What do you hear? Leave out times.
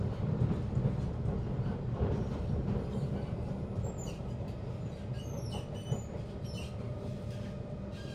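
Interior of a Kawasaki Heavy Industries C151 metro car with GTO-VVVF traction running at speed: a steady low rumble and hum from the traction motors and wheels.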